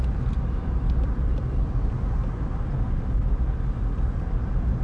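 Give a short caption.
Steady engine and road noise of a car driving along, heard from inside the cabin, with a low rumble.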